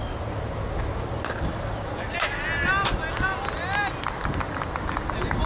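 Two sharp knocks about a second apart on a cricket field, followed by a run of short, distant shouted calls from the players.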